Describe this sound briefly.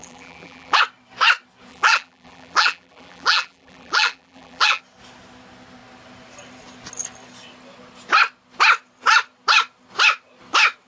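A small white puppy barking in short, sharp barks.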